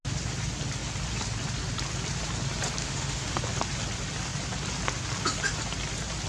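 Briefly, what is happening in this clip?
Steady rain falling, an even hiss with scattered sharp drip ticks and a few faint short high chirps.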